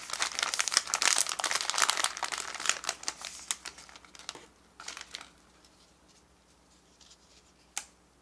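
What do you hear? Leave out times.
Plastic wrapper of a packaged dorayaki crinkling as it is handled and torn open.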